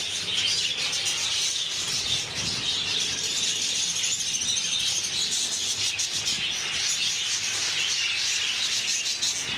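A flock of budgerigars chattering and chirping together in a continuous dense twitter.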